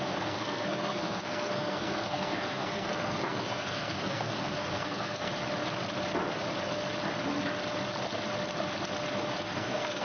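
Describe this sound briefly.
Plaster panel making machinery running.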